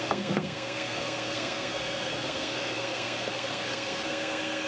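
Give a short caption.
Steady whirring drone of a blacksmith forge's air blower forcing air through the burning coal fire.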